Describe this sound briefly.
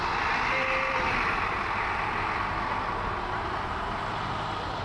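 City buses driving along a street, engine running steadily over tyre and traffic noise, in several short clips that cut off abruptly; the third clip is quieter, with one sharp click.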